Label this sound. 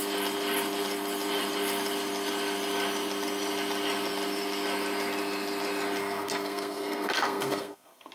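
metal lathe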